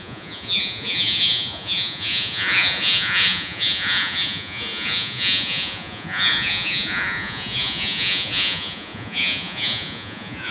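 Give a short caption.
Birds calling outdoors in many short, overlapping chirps and squawks.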